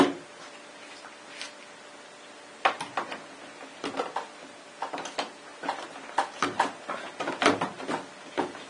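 Irregular metallic clicks and knocks of a hand crimping tool being worked on PEX crimp joints, re-crimping a leaking joint.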